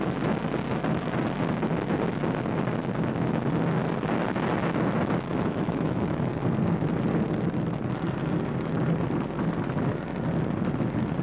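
The nine Merlin engines of a Falcon 9 first stage firing during ascent: a steady rushing noise that cuts off suddenly near the end at main engine cutoff.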